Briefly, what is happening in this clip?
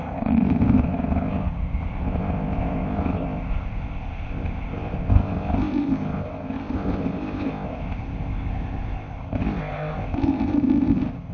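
Motocross bike engine running hard, its pitch repeatedly rising and falling as it is revved and shifted, with two short drops when the throttle is chopped.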